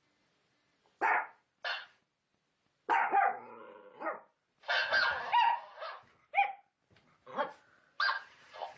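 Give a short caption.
A small dog barking repeatedly in short, sharp barks, in clusters with short silent pauses between them, facing a talking hamster plush toy that repeats the barks back.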